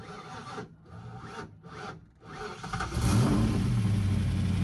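Fox-body Mustang's small-block Ford V8, fitted with a new Trick Flow cam and cylinder heads, being cranked in several short surges before it catches about three seconds in. It flares up briefly, then settles into steady running on its first start-up after the top-end swap.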